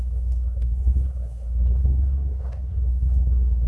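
Jeep Wrangler engine running at crawling speed on a rough trail, a steady low rumble heard from inside the cab.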